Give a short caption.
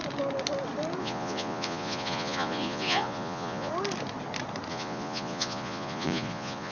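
Footsteps and light irregular clicks and taps on asphalt pavement as two people walk, with faint voices in the background.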